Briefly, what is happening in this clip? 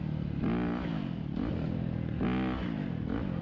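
Dirt bike engine ridden close to the microphone, revving up and dropping back again and again as the throttle is opened and closed.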